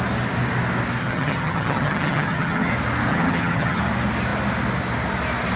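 A vehicle engine running steadily at idle: a constant low hum.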